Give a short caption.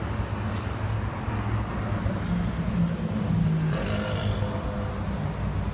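Steady road traffic, a continuous low drone of engines and tyres.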